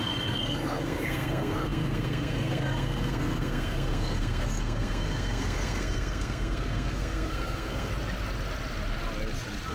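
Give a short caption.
Street traffic heard from a moving vehicle: engines running steadily, with motorcycles and auto-rickshaws going by.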